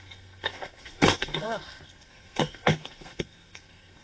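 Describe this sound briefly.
Plastic snap-on toilet seat being pressed onto the rim of a five-gallon bucket.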